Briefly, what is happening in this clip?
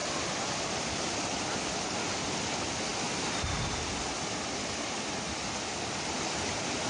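Steady rushing of a fast, shallow mountain river running over rocks and rapids.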